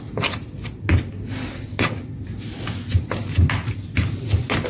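Green plastic spatula scraping and tapping against a plastic basin as a crumbly fishing-bait dough is split into two portions: about a dozen irregular short scrapes and taps.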